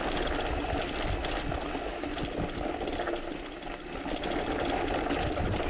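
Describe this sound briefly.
Mountain bike tyres rolling and crunching over a loose, dry dirt trail.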